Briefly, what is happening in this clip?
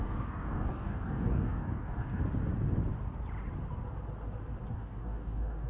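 City street traffic: a steady low rumble of road vehicles.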